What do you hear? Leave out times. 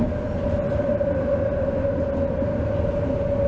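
Tram running, heard from inside the car: a steady low rumble with one steady high tone held throughout.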